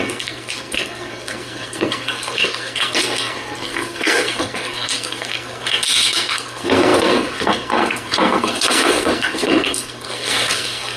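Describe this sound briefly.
Hands mixing rice and curry and scooping it from steel plates.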